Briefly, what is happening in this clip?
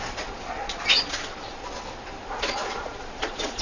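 Small birds at a wooden feeder tray.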